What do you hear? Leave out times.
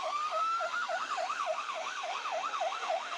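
Fire engine sirens on an emergency run.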